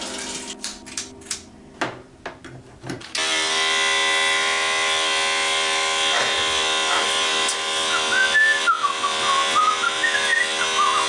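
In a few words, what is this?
hair clipper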